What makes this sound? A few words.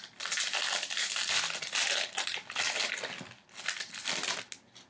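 card pack wrapper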